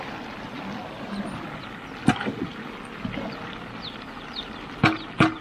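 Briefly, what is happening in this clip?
Pork frying in a large pan, with liquid bubbling steadily and scattered clicks.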